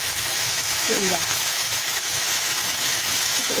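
Chicken, carrot and celery sizzling steadily in a hot wok as they are stir-fried.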